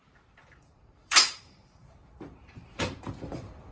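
AR-15 rifle being handled and readied to fire: one sharp metallic clack about a second in, then a few softer knocks and rattles as the rifle is brought up to the shoulder.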